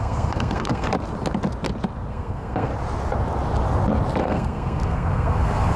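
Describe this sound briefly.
Sharp clicks and knocks of a clear plastic storage box being handled and lifted off a table, over a low rumble that grows steadily louder.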